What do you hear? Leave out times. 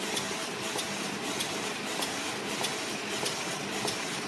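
Fully automatic small paper bag making machine running.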